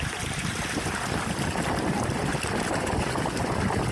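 Water splashing and lapping against a pedal boat as it is paddled along, with wind rumbling on the microphone.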